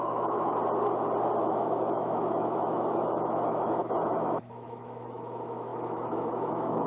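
Steady hiss of an old field-recording tape, strongest in the low and middle range, that cuts out abruptly about four and a half seconds in and then slowly swells back.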